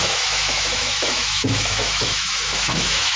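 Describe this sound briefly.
Ginger-garlic paste sizzling in hot oil with whole spices in a steel kadhai, stirred with a spatula that clinks against the pan a few times.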